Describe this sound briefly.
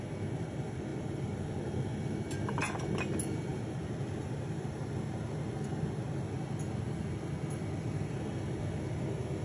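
Steady, even mechanical hum with a low rushing noise.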